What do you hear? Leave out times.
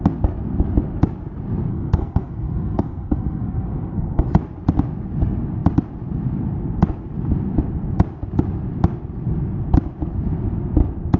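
Fireworks display.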